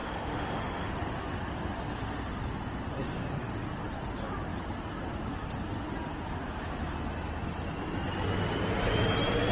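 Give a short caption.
Steady road traffic passing on a city street.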